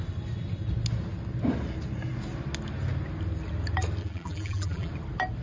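Milky liquid dripping and trickling into a clay bowl as a cloth bundle of ground sardai paste is squeezed by hand, with scattered drips and small splashes over a steady low hum.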